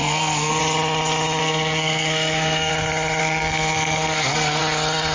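Small engine of a motorised grass cutter running steadily at high speed, its pitch dipping briefly and recovering near the start and again near the end.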